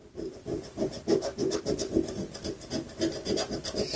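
Coin scratching the coating off a paper scratch-off lottery ticket in quick repeated strokes, faint.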